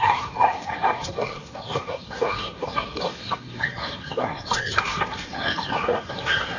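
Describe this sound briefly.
Chickens clucking.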